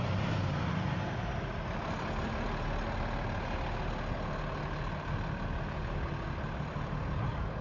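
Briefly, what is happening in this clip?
Freightliner M2 service truck's diesel engine idling steadily.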